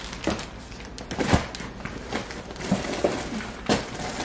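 Groceries being unpacked from a cardboard delivery box: scattered rustles of packaging and light knocks as items are handled and lifted out.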